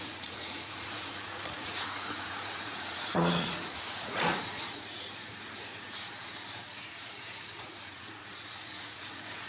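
Low steady background hum, with a sharp click at the start and two short knocks about three and four seconds in.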